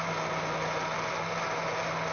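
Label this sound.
blender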